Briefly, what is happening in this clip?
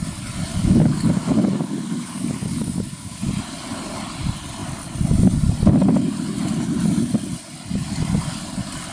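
Wind buffeting the microphone.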